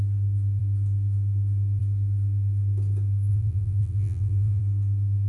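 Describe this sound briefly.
Steady low electric hum from a fan running in the background.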